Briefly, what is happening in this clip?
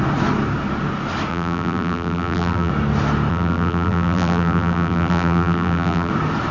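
Car driving on a country road: steady engine hum and tyre noise.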